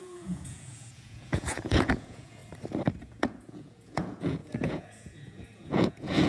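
A series of irregular sharp clicks and knocks, with a louder rustling burst near the end.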